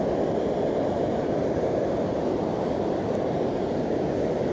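Steady rushing of a fast river in flood, its high muddy water running hard past the bank.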